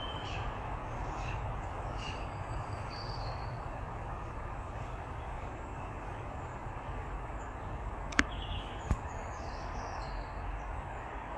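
Small garden birds calling: scattered short high chirps and brief whistles, one a short trill, over a steady outdoor background hiss. Two sharp clicks come about eight seconds in, less than a second apart.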